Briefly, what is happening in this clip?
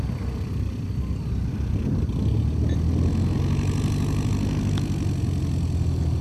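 Piston engines of several Tatra T-131 Jungmann biplanes running at idle on the ground, propellers turning, a steady pulsing drone.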